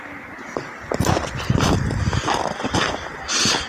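Footsteps in snow, a few steps a second, starting about a second in.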